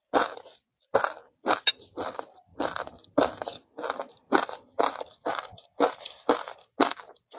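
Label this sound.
ice chewing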